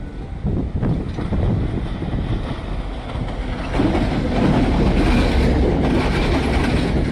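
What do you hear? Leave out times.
Passenger train running close by, its coach wheels clattering over the rail joints.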